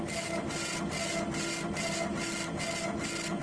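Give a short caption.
Laser engraving machine raster-engraving granite, its head sweeping rapidly back and forth.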